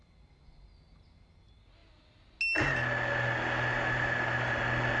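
FPV quadcopter's brushless motors idling on the ground with a loud, steady high whine. It starts suddenly with a short beep about two and a half seconds in and cuts off abruptly near the end.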